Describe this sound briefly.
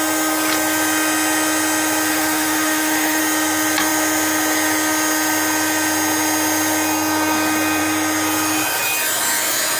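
WOW embossing heat gun blowing steadily while it melts embossing powder on a card.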